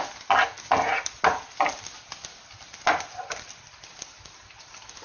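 Metal spoon stirring and scraping chopped onions around a nonstick frying pan: several quick strokes in the first two seconds, then a sharp clink about three seconds in. After that the stirring dies down, leaving a faint sizzle of onions softening in oil.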